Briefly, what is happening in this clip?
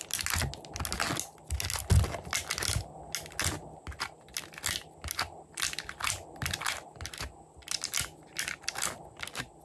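Thin clear plastic tray crackling and crinkling in quick, irregular bursts as fingers press on it and peel soft pink filling out of its compartments.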